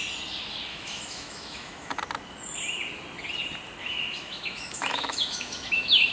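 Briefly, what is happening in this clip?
Several songbirds singing in woodland, a steady overlapping chorus of short chirping and warbling phrases that swells and eases off by turns.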